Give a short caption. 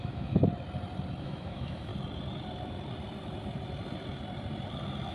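Farm tractor engine running steadily as it pulls a rotary tiller through flooded paddy mud.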